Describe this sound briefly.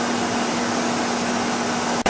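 Steady machinery roar in a gas-turbine warship's engineering space underway.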